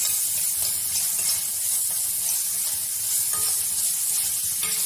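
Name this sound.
frying vegetables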